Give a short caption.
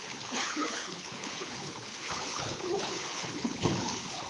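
Water splashing and sloshing as swimmers in life jackets kick and paddle across a pool, with voices calling out now and then.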